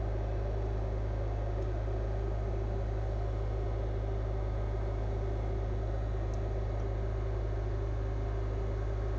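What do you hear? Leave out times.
Steady, loud, low machine hum with a constant higher tone above it, unchanging throughout.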